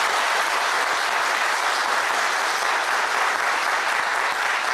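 Audience applauding steadily, a dense even clapping that began just before and carries on throughout.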